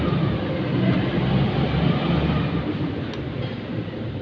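A steady, noisy mechanical rumble with a low hum underneath, easing off over the last couple of seconds.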